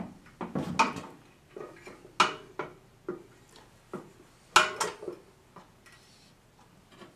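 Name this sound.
wheel hub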